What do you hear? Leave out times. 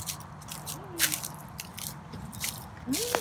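Footsteps crunching through dry leaf litter: a string of irregular, sharp crackles.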